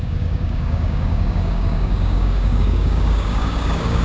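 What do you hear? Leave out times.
Suzuki V-Strom motorcycle engine running on the move, with wind noise.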